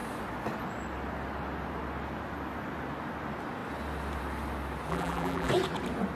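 Steady outdoor rumble, then two loud knocks about a second apart near the end: a BMX bike's wheels coming down hard on concrete.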